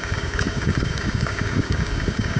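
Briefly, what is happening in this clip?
Water poured from a plastic measuring jug onto the lid of an enamelled cast-iron pot, an irregular low splashing rumble.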